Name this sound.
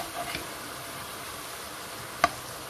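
frying food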